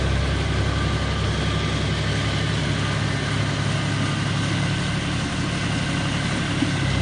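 John Deere 5045D tractor's three-cylinder diesel engine running steadily under load, pulling a rotavator through flooded paddy mud.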